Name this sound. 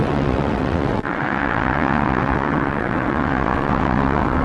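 road traffic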